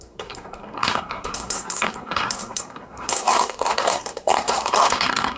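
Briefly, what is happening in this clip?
Many glass marbles rolling and clacking down carved wooden marble-run slopes.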